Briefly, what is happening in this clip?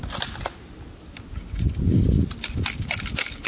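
Ramrod working in the barrel of a muzzle-loading flintlock rifle during reloading: a quick run of sharp metallic clicks and knocks, some with a brief ring.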